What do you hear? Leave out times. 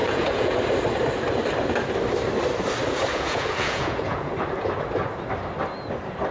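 A steam-hauled train of vintage passenger coaches passing close by.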